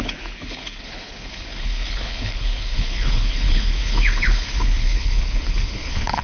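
Mountain bike riding over a dirt forest track: a heavy low rumble of tyres and wind that grows louder about one and a half seconds in, with scattered rattles and clicks from the bike.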